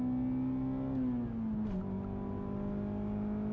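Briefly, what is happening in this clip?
1997 Acura Integra GS-R's 1.8-litre DOHC VTEC four-cylinder engine, fitted with an aftermarket Yonaka exhaust, heard from inside the cabin while driving.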